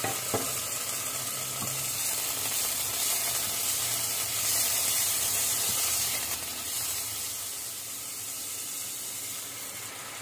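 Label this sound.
frying food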